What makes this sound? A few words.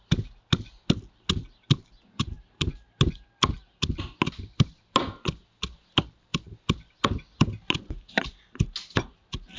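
mortar and pestle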